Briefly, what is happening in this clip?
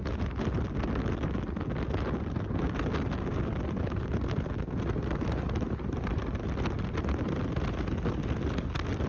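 Wind buffeting a phone's microphone while riding a motorbike at highway speed, a steady loud rush that covers the road and engine noise.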